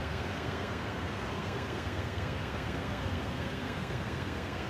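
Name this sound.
background noise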